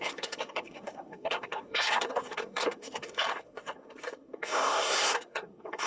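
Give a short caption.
Wooden boards knocking and clattering as a pine step is handled and set in place.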